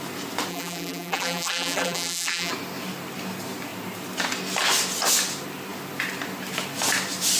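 Short rustles and scrapes of a plastic shampoo bottle and knitted yarn rings being handled and slid together, about eight in all. A faint steady hum lies underneath.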